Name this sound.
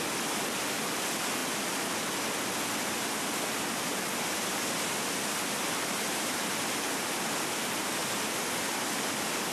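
river rapids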